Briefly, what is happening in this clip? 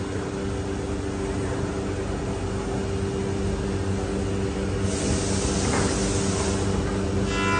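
CNC router with an HSD spindle and C-axis aggregate head running and routing a solid-wood door part, a steady machine hum with cutting noise.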